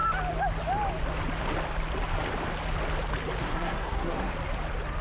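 Lake water lapping and sloshing in the shallows around wading legs and hands that hold a carp under the surface to release it.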